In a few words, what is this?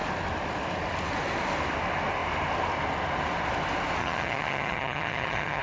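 jet engine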